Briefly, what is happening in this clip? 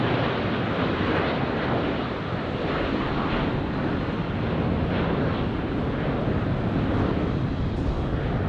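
Jet airliner engines at high power.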